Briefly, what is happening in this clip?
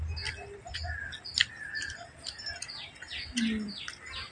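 Small birds chirping throughout.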